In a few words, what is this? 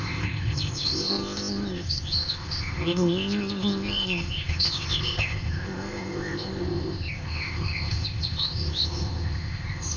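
bumblebee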